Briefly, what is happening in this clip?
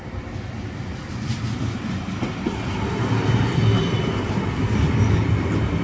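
CAF Urbos 3 light-rail tram arriving at the platform, its wheel and running rumble growing steadily louder as it approaches.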